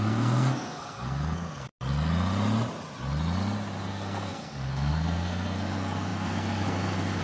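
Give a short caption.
Toyota Land Cruiser hardtop's engine idling steadily.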